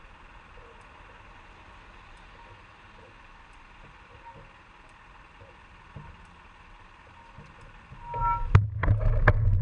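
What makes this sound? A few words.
wind noise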